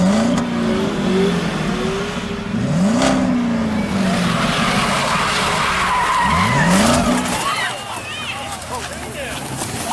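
Ford Mustang V8 doing a burnout: the engine revs hard three times, each rev rising and then falling back, over the steady squeal of spinning rear tyres. The sound fades and cuts off shortly before the end.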